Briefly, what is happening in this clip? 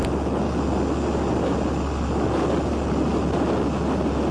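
Boat engine running with a steady low drone under the rush of water and wind on the microphone, with a few short crackles.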